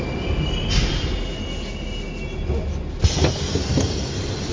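Moscow Metro train coming to a halt at a station platform: a steady low rumble with a thin whine that fades out in the first two seconds. About three seconds in the doors open with a sudden rush of noise and a few knocks.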